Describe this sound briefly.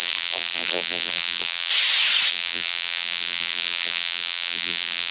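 Wind through the trees rustling the leaves.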